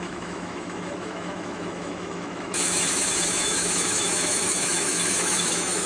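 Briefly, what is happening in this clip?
Metal lathe running with a steady hum, and stretches of louder high hiss as the cutting tool bites into the spinning steel part.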